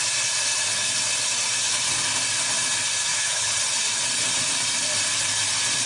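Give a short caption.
Stand-mounted diamond core drill running steadily, its core bit cutting down into a reinforced concrete floor.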